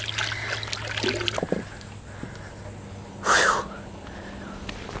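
Creek water splashing and trickling around hands in the current as a small tarpon is let go. The splashing dies down after about a second and a half, and a short breathy puff follows a little past the middle.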